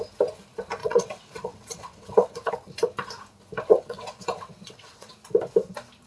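Wooden spoon stirring thick cake batter in a stainless steel mixing bowl: irregular soft knocks and scrapes of the spoon against the bowl.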